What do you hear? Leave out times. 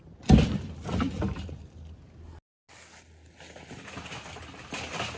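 Footsteps walking through dry fallen leaves and twigs: a steady rustle with many small cracks that runs for most of the clip and stops suddenly. It opens with a single loud knock and rustle of handling.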